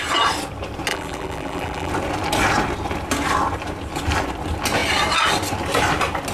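A spatula stirring thick carrot halwa around a metal kadai, with uneven scrapes of the utensil against the pan, a sharp click about half a second in and a louder scrape near the end. The mixture is cooking down on high flame after the sugar has gone in, and a faint sizzle runs under the stirring.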